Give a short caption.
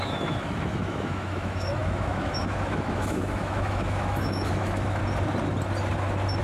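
Heavy diesel engines of a dump truck and a crawler bulldozer running in a steady drone while the truck's hydraulic tipper body raises to dump a load of dirt.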